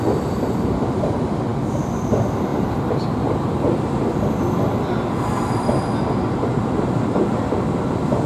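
Seibu 9000 series electric train rolling slowly past, a steady rumble of wheels on rails with faint high-pitched wheel squeals that come and go.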